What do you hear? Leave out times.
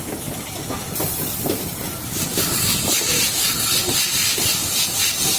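Steam-hauled passenger train running on the rails, with the rumble and clatter of the cars.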